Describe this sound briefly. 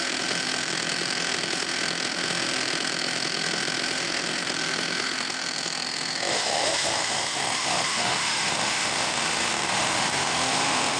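Jonsereds 621 two-stroke chainsaw with a 20-inch bar and skip-tooth chain cutting through a soft maple log.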